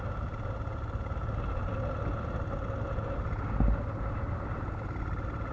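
Quad bike engine running steadily, with a low rumble under it and a single dull thump about three and a half seconds in.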